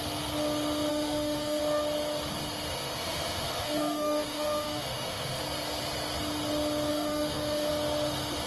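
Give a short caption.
CNC router spindle running, its cutter carving a relief pattern into a wooden panel: a steady whine over a noise of cutting.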